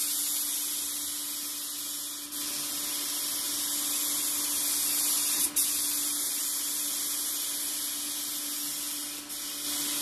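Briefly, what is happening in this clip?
DeVilbiss GTi Pro spray gun hissing as compressed air at about 30–40 psi atomises blue two-pack base coat in long trigger-held passes.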